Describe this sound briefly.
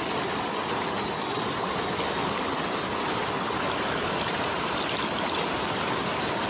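Shallow, rocky creek rushing steadily over stones, an even unbroken water noise.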